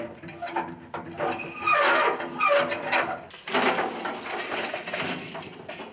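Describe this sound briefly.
Lit charcoal tipped out of a metal chimney starter onto a steel grill grate: a run of rattling and scraping as the coals tumble out.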